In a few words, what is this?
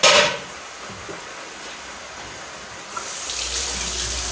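water tap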